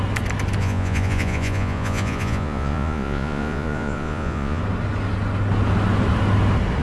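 A steady low hum with a faint tone that slowly rises and falls. About half a second in comes a run of quick typing clicks, lasting about two seconds.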